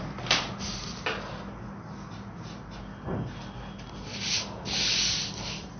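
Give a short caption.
Pen drawing lines on pattern paper along a ruler, with the paper and ruler shifting on the table.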